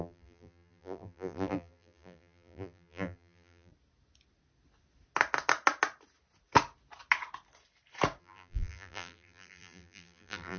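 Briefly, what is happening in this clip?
Slime being pressed, stretched and folded by hand, giving irregular clusters of sticky crackles and popping clicks with quieter stretches between.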